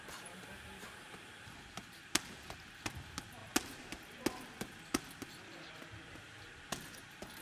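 Boxing gloves striking a heavy punching bag: sharp slaps landing in irregular flurries over quiet room tone.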